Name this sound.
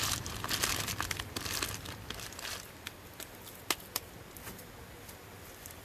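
aluminium foil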